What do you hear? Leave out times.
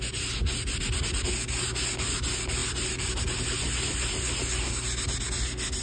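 A metal mechanical pencil's lead scratching and rubbing on paper in continuous shading strokes, laid down with the side of the lead. The strokes stop briefly a few times, and there are a few light clicks.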